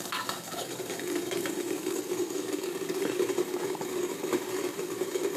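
Water at a full boil in a metal pot over an alcohol stove, with a steady drone, a fizzing hiss and small ticks. There is a sharp click about half a second in.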